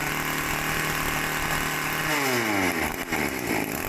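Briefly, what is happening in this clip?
Small two-stroke brush cutter engine running.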